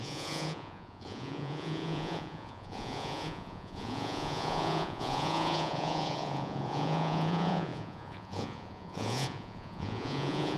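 A rough-truck SUV's engine revs hard over and over as it is driven through a rutted dirt course, its pitch climbing and dropping back about eight times. Short rushes of noise come about half a second in and again about nine seconds in.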